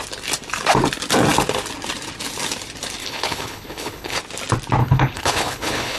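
Rustling and crinkling of a CD album's packaging being handled and moved aside, with a few sharp clicks and light knocks, the strongest about half a second in and again around four and a half seconds in.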